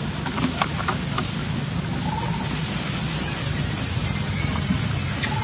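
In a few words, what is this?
insects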